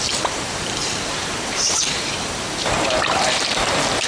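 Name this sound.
water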